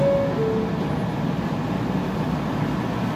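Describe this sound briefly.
A stopped New York City subway train hums steadily at the platform.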